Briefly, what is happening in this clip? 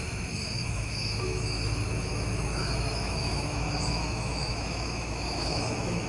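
Steady outdoor insect chorus, like crickets.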